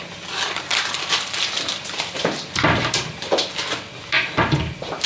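Household handling clatter: light clicks and knocks of objects being picked up and set down, with a dull thump about three seconds in and another about a second and a half later.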